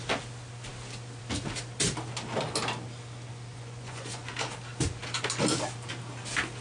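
Footsteps on a shop floor and a few sharp knocks and clinks of tools being handled, scattered irregularly, over a steady low hum.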